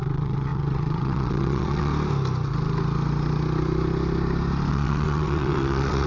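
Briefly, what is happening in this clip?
Suzuki Smash 110's single-cylinder four-stroke engine picking up speed.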